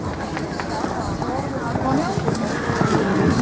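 Indistinct talking of nearby people, with the hoofbeats of a horse cantering on a sand arena.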